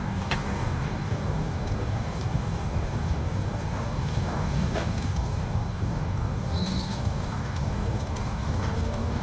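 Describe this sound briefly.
Steady low rumble and hiss of a radio-controlled electric wheelchair's drive motors and wheels rolling along the asphalt, with a few faint clicks.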